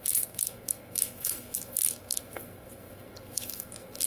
Sound effects > Objects / House appliances
Recorded on Yeti Nano. Literally, beads, on a clothing deco.
door, Beads, curtain